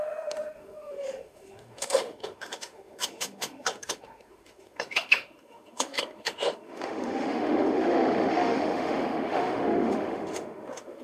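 Eating cooked golden apple snails: a run of sharp clicks and sucking sounds as the snails are sucked from their shells, then a louder rushing noise that swells and fades over about three seconds.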